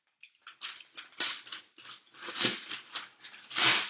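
Utility knife slicing through the brown paper wrapping and packing tape of a cardboard box: a run of rasping cuts, three of them louder than the rest.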